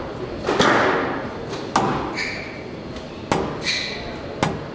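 Squash rally: four sharp strikes of racquet and hard rubber ball against the walls, about a second apart, each ringing on in the hall. Two short squeaks of court shoes on the wooden floor come between the strikes.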